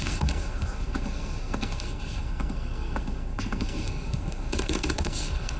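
Scattered keystrokes on a computer keyboard, with a quick run of several key presses about four and a half seconds in.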